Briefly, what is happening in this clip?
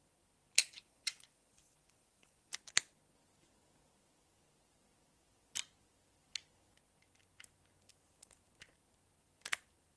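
5 mm magnet balls clicking as they snap together while a flat panel of balls is pressed onto the side of a cube frame.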